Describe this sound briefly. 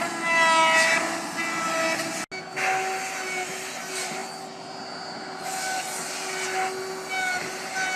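Compact router running at high speed, a steady whine whose pitch dips and recovers again and again as the bit bites into the wood, cutting a decorative profile into a panel along a jig's guide rails.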